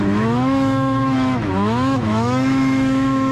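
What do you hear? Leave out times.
Snowmobile engine revving up and down while the sled is ridden through deep powder.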